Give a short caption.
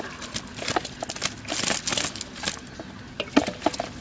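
Live fish flapping and slapping in a wet cast net as it is pulled apart by hand, with the net mesh and leaves rustling.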